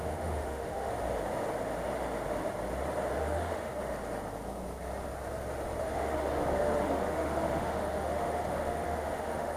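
Nissan Patrol SUV wading through shallow floodwater some distance off: a steady engine drone mixed with the wash of water, over a low rumble.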